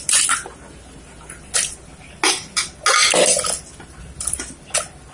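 Chopped tomatoes and onions pushed off a steel plate and dropping into water in an aluminium pressure cooker: a string of short, wet plops and squishes, the loudest cluster a little past halfway.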